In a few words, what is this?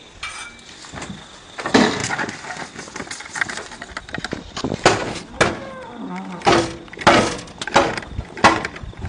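knocks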